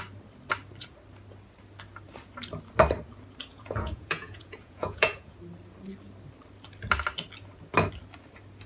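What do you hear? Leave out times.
Close-up eating sounds: chewing, with forks and spoons clinking and scraping against ceramic plates now and then.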